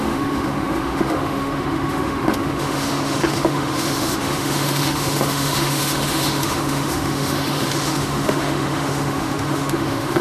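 Minced meat (kheema) with green chilli–coriander paste sizzling as it fries in a non-stick pan, stirred with a spatula, with a few sharp taps against the pan. A steady hum runs underneath.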